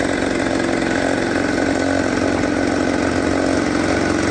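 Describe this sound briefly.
Two-stroke Ural chainsaw engine of a homemade single-wheel snow machine running steadily at low throttle, its sound growing slightly louder as the machine creeps across the snow.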